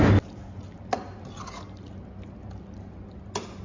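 A spatula stirring thick, wet prawn masala in a kadai, with a hissing, squelching sound that cuts off suddenly about half a second in. Then it is quiet, apart from two faint clicks, one about a second in and one near the end.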